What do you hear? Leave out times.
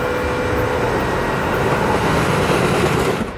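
Tobu Railway 10000 series electric commuter train running by, its wheels clacking over rail joints with steady tones under the noise.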